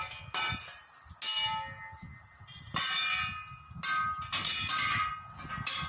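Steel truck wheel rim parts clanging as they are worked on by hand: about eight sharp metal strikes, each ringing out like a bell before it fades.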